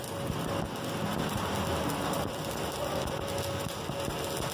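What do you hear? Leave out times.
Stick (SMAW) arc welding with a 1/8-inch electrode on steel plate: a steady crackling hiss with frequent sharp pops as the bead is laid.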